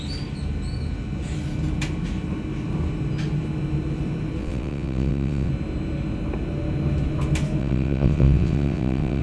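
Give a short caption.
Electric tram pulling away from a stop and gathering speed, with a rumble of wheels on rail that grows louder and a motor whine that rises slowly in pitch.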